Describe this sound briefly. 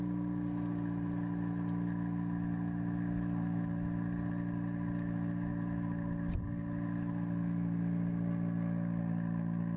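2018 Honda Civic Si's 1.5-litre turbocharged four-cylinder running through the stock exhaust at a steady fast idle just after a cold start.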